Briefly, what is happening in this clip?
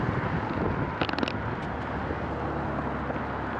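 Wind rushing over a moving camera's microphone, mixed with the steady noise of car traffic on a busy road. A few sharp clicks and crackles break through now and then.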